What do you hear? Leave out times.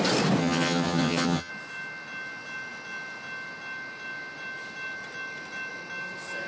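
Passenger coaches of a steam-hauled excursion train rolling past close by, wheels clattering on the rails with a few sharp clicks.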